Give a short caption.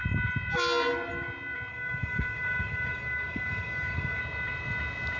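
Level crossing alarm bell ringing steadily as a train approaches.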